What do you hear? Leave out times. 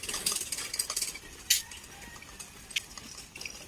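Car-park ambience: a steady low hum with a few sharp clicks and knocks and faint thin high tones now and then.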